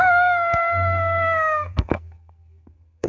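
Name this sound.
child's voice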